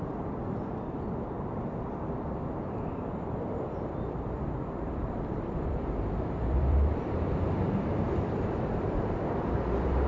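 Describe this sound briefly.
VR InterCity train, an electric locomotive hauling double-deck coaches, approaching and rolling past on the rails, its rumble growing steadily louder.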